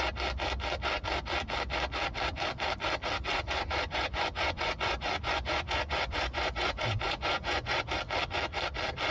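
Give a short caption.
Handheld spirit box sweeping rapidly through radio stations: a fast, even chopping of static that runs on without a break. No voice comes through the sweep; to the listeners it is "pretty quiet".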